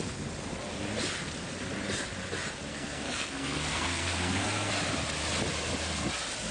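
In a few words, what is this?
car engine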